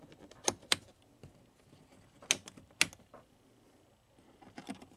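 Vintage tube tester's selector knobs and switches being clicked through to dial in settings for a tube test: a scattering of separate sharp clicks.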